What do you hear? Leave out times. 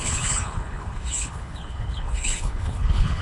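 Birds calling in the background, several short high calls, some sliding down in pitch, over a steady low rumble.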